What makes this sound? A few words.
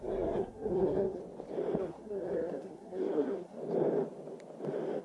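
breathing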